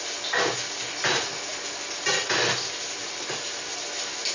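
Crockery and utensils knocking and clinking three times, the last knock the loudest with a short ring, over the steady sizzle of a fish fillet frying in oil in a pan.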